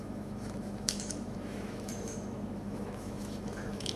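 Plastic roller clamp on an IV tubing set being rolled open by hand, with a soft click about a second in, letting the albumin run to prime the line. Faint handling of the tubing follows.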